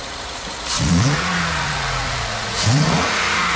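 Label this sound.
truck engine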